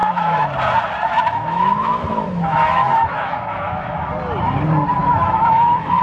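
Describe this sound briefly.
Car drifting.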